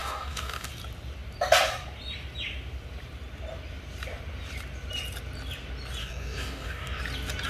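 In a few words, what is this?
crow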